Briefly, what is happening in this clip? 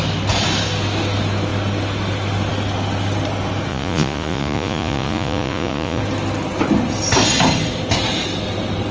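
L-type automatic shrink wrap machine running: a steady low hum from the shrink tunnel's fan and heater.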